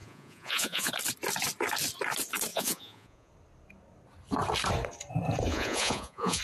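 Garlic being ground to paste on a flat grinding stone with a cylindrical stone roller (shil-pata): a run of quick grinding strokes, a pause of about a second and a half near the middle, then more rolling strokes.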